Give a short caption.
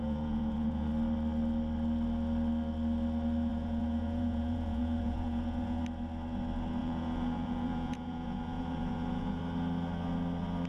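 Scooter engine running as it climbs a mountain road, holding a steady pitch for long stretches.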